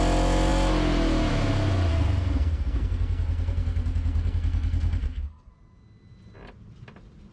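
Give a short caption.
Stock exhaust of a 2015 Polaris RZR 900's twin-cylinder engine.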